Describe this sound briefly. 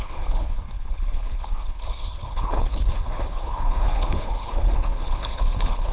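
Brook water rushing and splashing around an inflatable kayak, with a low rumble on the microphone and a few light knocks.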